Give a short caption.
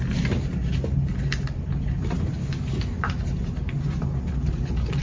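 A sheet of plain uncoated paper being folded and creased by hand into a paper cup: scattered crisp crackles and soft rustles over a low steady hum.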